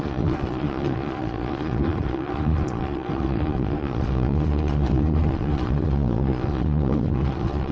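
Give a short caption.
A vehicle running with a steady low hum and rumble, and wind buffeting the microphone.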